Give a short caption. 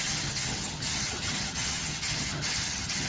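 Steam locomotive venting steam with a loud, steady hiss low down at the firebox end while it is shut down for the night.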